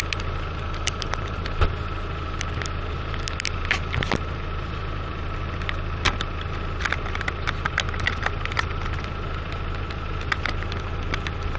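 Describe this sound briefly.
Citroen C5 creeping along a rutted dirt track on its Hydractive suspension with old, worn spheres: a steady low engine hum and a faint steady whine, broken by scattered clicks and knocks from the wheels and suspension over the bumps.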